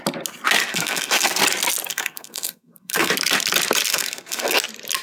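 Clear plastic packaging, a thin blister tray and its wrapper, crinkling and crackling irregularly as it is handled and pulled apart, with a brief pause about three seconds in.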